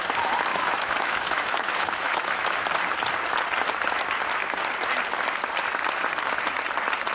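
A large audience applauding, many hands clapping steadily and loudly.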